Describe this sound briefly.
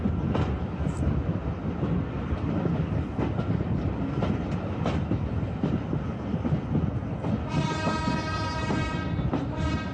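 Steam-hauled passenger coach running along the track.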